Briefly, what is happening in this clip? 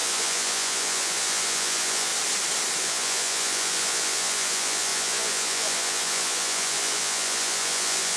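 Waterfall: a loud, steady rush of white water pouring over a rock ledge, unchanging throughout.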